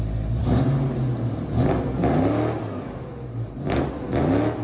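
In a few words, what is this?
car engine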